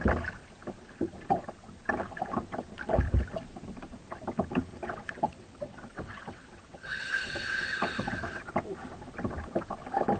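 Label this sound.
fishing reel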